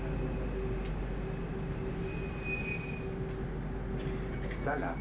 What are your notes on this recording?
arrivée dans le métro M2 à la Sallaz, annonce, sortie de la rame, fermeture des portes, micros Schoeps